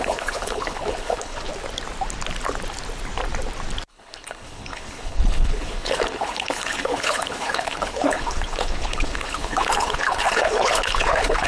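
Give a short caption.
Small lake waves lapping and splashing against the shore in irregular swells.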